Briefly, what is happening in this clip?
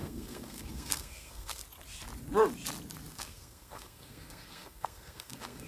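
Footsteps crunching on dry, stony ground as people walk across it, over a low rumble.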